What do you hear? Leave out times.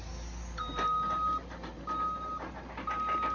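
A Caterpillar excavator's diesel engine runs at a low idle.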